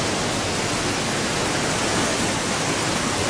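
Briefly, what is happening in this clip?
Steady, loud rush of falling water from the Manavgat Waterfall: an even noise without a break.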